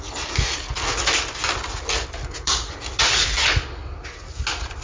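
Paper rustling and crinkling in several bursts as a sheet is lifted and handled, loudest a little past the middle, followed by a dull thump near the end.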